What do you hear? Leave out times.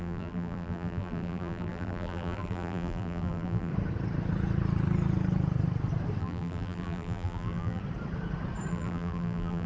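Dense city road traffic.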